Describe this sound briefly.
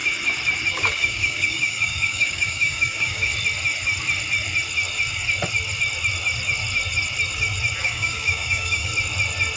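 Night insects chirping in a steady, even, rapid pulse, with a faint low rumble underneath.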